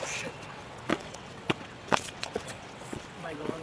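A hooked fish splashing at the water's surface in a short burst, followed by a few sharp clicks or slaps; voices are faint near the end.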